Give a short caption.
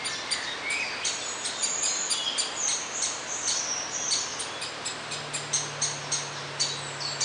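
Great spotted woodpecker nestlings calling from the nest, a constant run of short, sharp calls, over other birdsong. A low steady hum comes and goes underneath.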